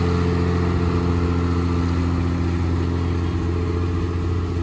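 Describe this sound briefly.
New Holland 8970A tractor's six-cylinder turbo diesel running steadily under load, pulling a six-furrow semi-mounted plough through the soil.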